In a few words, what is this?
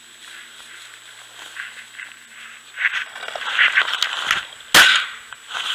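shotgun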